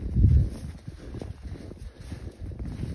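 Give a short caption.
Wind buffeting the microphone in irregular low gusts.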